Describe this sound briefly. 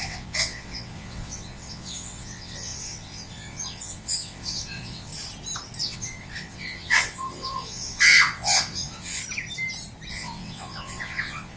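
Tui calling.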